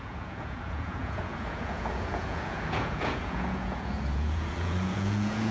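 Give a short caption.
Road vehicle engine accelerating.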